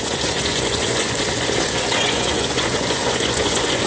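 Chicken and masala sizzling in a pot on the stove as shredded cabbage is dropped in by hand, with one light click a little over two seconds in.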